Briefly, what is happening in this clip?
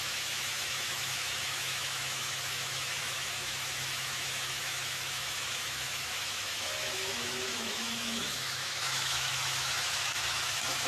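Potato and cauliflower pieces frying in hot mustard oil in a kadai.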